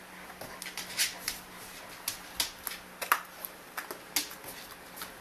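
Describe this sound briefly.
Senior dog eating cooked spaghetti from a hand.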